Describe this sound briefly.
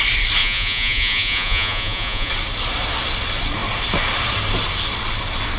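Water spraying from a garden hose nozzle in a steady hiss as a gutted mangrove snapper's belly cavity is rinsed out.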